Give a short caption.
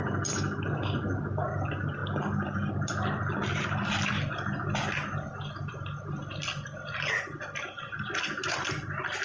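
Wet chewing and mouth sounds while eating rice, with irregular light clicks and scrapes of a metal spoon and fork against each other and a styrofoam food container, over a steady low hum.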